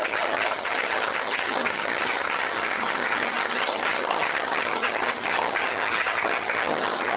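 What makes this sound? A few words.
applause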